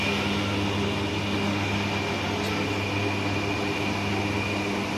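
Steady electric-motor hum, with a thin, even high whine above it.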